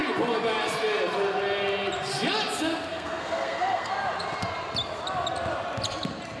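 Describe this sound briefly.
Basketball bouncing on a hardwood court in a large gym, with players' voices calling out over the play.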